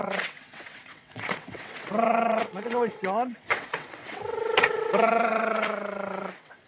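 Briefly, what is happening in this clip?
Beaters calling out in long, drawn-out wordless shouts as they push through cover, over the crackle and snap of dry stalks being trampled and brushed aside.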